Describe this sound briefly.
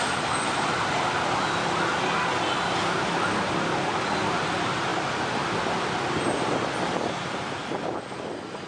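Passenger train coaches rolling past on a curved turnout, their wheels clattering over rail joints with many sharp clicks.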